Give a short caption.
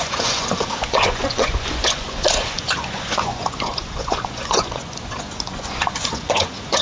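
Doberman eating ground raw meat from a stainless steel bowl: wet smacking, chewing and licking in a quick, irregular run of clicks and slurps.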